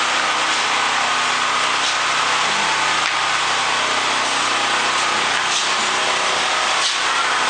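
A steady mechanical drone with a faint low hum, from a small motor running continuously.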